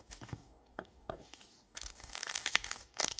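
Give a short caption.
Wrappers of 2018 Panini Classics football card packs being torn open and crinkled by hand, several packs one after another.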